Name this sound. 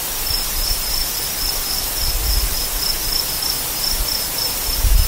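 insect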